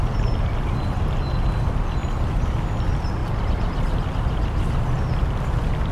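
Outdoor ambience: a steady wash of background noise with small birds chirping here and there. A sharp click comes at the very end.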